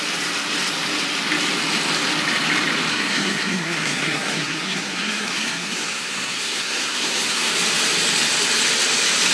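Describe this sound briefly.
Battery-powered Plarail toy trains whirring and rattling along plastic track, the small motors and wheels making a steady buzzing clatter that grows louder and fades several times as trains pass close by.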